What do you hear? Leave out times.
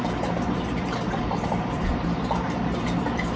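Water trickling and dripping over a steady low hum.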